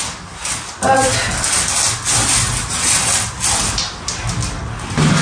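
Metal plastering knife scraping joint compound across plasterboard in a series of short strokes.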